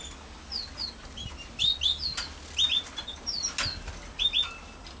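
Canaries in a wire cage giving short, repeated chirps, often in quick pairs, with wing flutters and sharp clicks as they move about the perches; the loudest click comes about two-thirds of the way in.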